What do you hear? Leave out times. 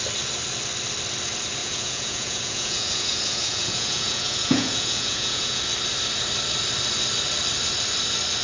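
LEGO Technic logging truck's Power Functions electric motor whirring steadily through its plastic gearbox and gear train as it works the crane arm.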